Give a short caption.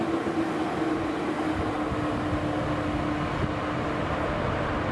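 Four-car JNR 115 series electric multiple unit passing by.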